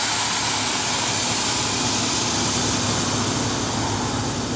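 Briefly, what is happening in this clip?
Air ride suspension on a Ford Mustang GT 5.0 venting air from its bags: a loud, steady hiss that starts suddenly and slowly fades.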